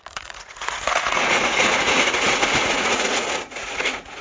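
Fired .308 brass cartridge cases poured out of a plastic sifter basket onto a case-dryer tray: a dense metallic clattering for about three seconds, then a few scattered clinks as the cases are spread out by hand.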